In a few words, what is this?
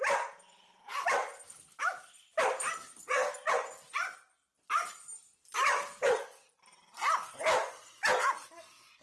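dog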